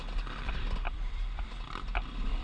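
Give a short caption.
Off-road dirt bike engine heard from on board, revving up and falling back again and again as the bike accelerates, shifts and brakes over a rough dirt track, with a heavy low rumble underneath.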